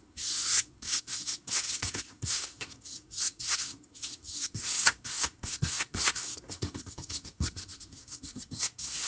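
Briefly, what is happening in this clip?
Hand sanding with quick, short rubbing strokes, in runs broken by several brief pauses.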